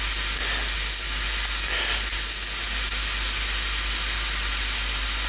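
Steady faint hiss with soft rustles and a couple of small sharp clicks, from copper tape being handled and snipped with side cutters.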